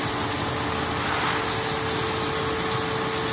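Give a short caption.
1000mm stretch film extrusion line running: a loud, steady machine drone with a constant hum. The drone holds even throughout.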